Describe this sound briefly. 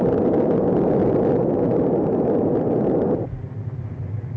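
Atlas-Centaur rocket at liftoff.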